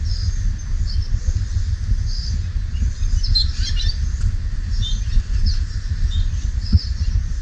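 Small birds chirping in short, high calls, most thickly about halfway through, over a steady low rumble, with one brief low bump near the end.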